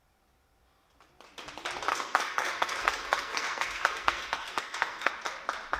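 Audience applause: clapping starts about a second in, holds for about five seconds, then dies away near the end.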